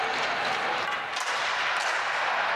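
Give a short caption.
Ball hockey play in an echoing rink: a few sharp cracks of sticks and ball hitting the boards over a steady noisy din.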